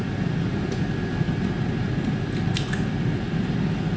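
A man sipping beer from a glass: a few faint, short mouth and swallow clicks over low steady room noise.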